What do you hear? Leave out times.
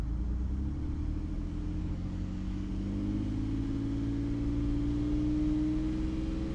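1998 Toyota Supra Twin Turbo's 3.0-litre twin-turbo inline-six idling, heard first at the open engine bay.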